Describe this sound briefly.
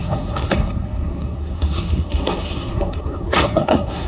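Handling sounds of kitchen things being moved and set down on a table: a handful of short, separate knocks and thuds.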